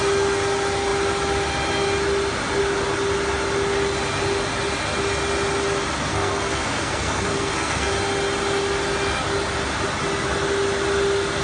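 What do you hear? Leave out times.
SGMNC automatic-loading CNC wood router running while cutting a panel: a steady whining tone over a constant rushing noise of motors and dust extraction.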